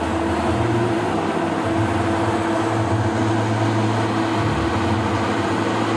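Portable cylindrical electric blower fan running steadily: a continuous rush of air over a steady motor hum.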